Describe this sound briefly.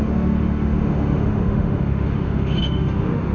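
Motorcycle engine running steadily at cruising speed, heard from the rider's seat, with a low road and wind rumble.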